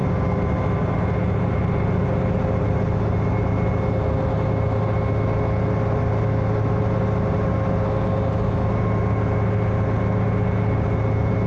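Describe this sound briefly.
Interior sound of an articulated diesel bus cruising steadily at freeway speed: the Cummins ISL9 inline-six diesel and Allison automatic driveline make a steady low drone, with several faint whining tones above it that drift slowly in pitch, over road noise.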